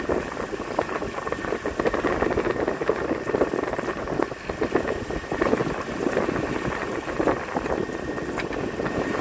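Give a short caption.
Boat motor running under throttle, with wind buffeting the microphone and a faint steady high whine through most of it.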